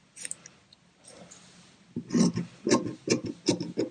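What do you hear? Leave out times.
Scissors cutting through thin fabric: two runs of quick snips.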